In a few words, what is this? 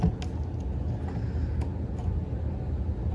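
plastic toy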